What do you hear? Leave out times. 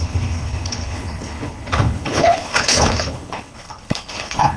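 Irregular knocks, bumps and rustles of someone moving about in a small room.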